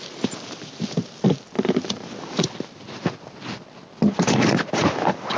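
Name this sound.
hammock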